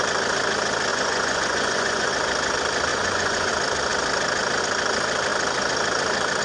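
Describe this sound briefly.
Ford Mondeo Mk3 2.0 TDCi four-cylinder common-rail diesel idling steadily on freshly repaired Delphi injectors. It has an even, fast diesel ticking, and the engine speed does not change.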